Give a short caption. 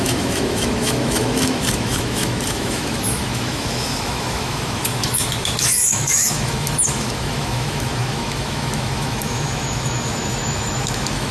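A common marmoset eating soft baby food.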